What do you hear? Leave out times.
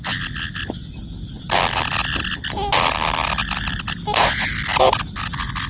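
Rapid, pulsed croaking calls go on throughout.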